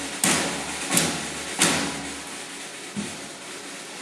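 Military drum struck in slow, even strokes about 0.7 s apart, three loud strokes in the first two seconds, each ringing on briefly, then a softer knock about three seconds in.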